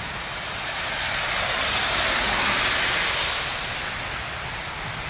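Steady rain hiss on a wet road, with a vehicle passing on the wet tarmac: a tyre-spray whoosh that swells to a peak about two seconds in and fades away by about four and a half seconds.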